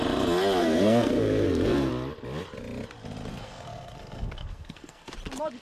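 Small two-stroke Husqvarna kids' dirt bike engine revving up and down repeatedly for about two seconds as the rider works the throttle on a steep rocky climb. It then drops away to a much quieter level.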